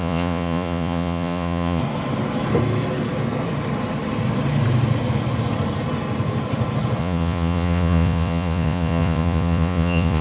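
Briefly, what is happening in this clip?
A motor engine running close by.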